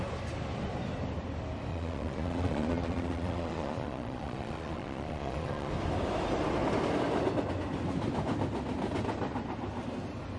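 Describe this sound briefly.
Fast intermodal freight train passing close by.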